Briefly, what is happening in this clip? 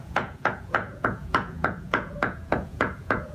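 Cleaver chopping raw meat on a round wooden chopping board.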